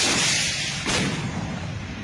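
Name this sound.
gunfire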